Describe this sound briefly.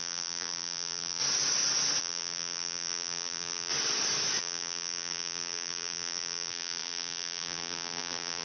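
Carton pasting machine (folder-gluer) running, a steady high-pitched whine and hiss with a few light ticks.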